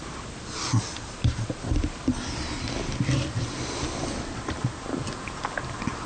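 A domestic cat purring right at the microphone, with a cluster of knocks and rustles from about one to two and a half seconds in as the camera brushes against its fur.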